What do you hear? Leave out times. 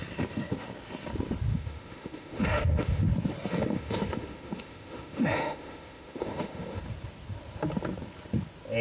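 A chainsaw bar pinched fast in a birch log, the saw not running, while a long lever pries at the log: scattered knocks, scrapes and creaks of wood and tool.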